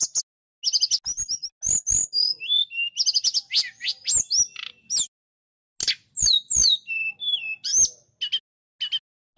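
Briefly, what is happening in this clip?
Caged tledekan gunung (hill blue flycatcher) singing a long, loud run of quick, varied whistles and trills in close phrases with short pauses.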